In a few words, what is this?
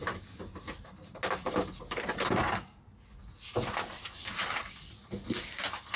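newspaper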